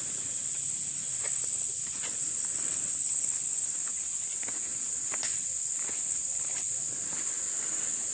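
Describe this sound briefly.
Steady high-pitched drone of forest insects with soft footsteps on a dirt trail.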